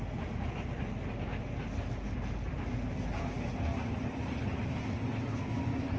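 Hino RK8 R260 coach's engine and road noise heard inside the cabin while driving: a steady low rumble. An engine hum comes up about halfway through and holds.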